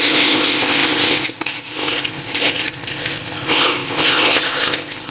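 Dry fallen leaves and twigs rustling and crackling as a hand pushes through the leaf litter, in several irregular bouts.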